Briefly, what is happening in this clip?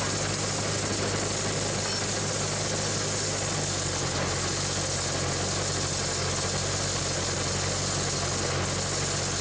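An engine running steadily at idle.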